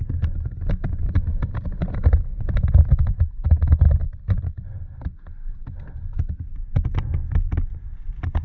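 Mountain bike descending a rough dirt trail: wind rumbling on the helmet-mounted microphone, with a steady, irregular clatter of knocks and rattles as the bike runs over bumps.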